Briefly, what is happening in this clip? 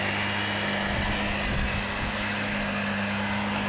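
Backpack motorized mist blower (sprayer) with its small two-stroke engine running steadily, with the rush of its air blast as it sprays.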